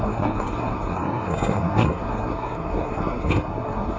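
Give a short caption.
Steady road and tyre noise of a car at motorway speed, picked up by a dashcam inside the vehicle, with a few short sharp knocks scattered through it.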